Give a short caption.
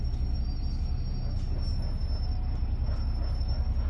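City bus running, heard on board: a steady low engine rumble.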